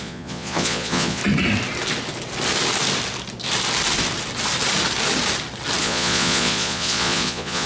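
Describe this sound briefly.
Plastic packaging crinkling and rustling in irregular bursts as chair parts are unwrapped by hand.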